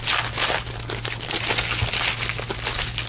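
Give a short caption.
Foil wrappers of Donruss Elite Football trading-card packs crinkling and tearing as they are ripped open and handled, in irregular crackly bursts, over a steady low hum.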